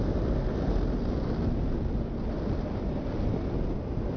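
Wind rushing over the microphone of a rider on a sport motorcycle at road speed, with the bike's engine running steadily underneath.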